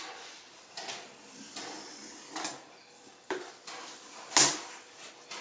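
Taped cardboard carton being worked open along its top seam: irregular scratchy scrapes and rustles of tape and cardboard, with one louder sharp scrape about four and a half seconds in.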